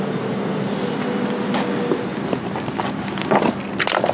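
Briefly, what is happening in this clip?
Steady traffic hum.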